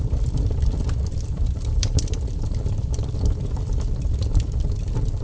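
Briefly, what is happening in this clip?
A low rumble with irregular crackling clicks scattered through it.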